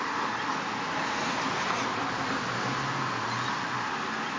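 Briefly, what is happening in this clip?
Steady urban traffic noise, a continuous rumbling wash of passing vehicles.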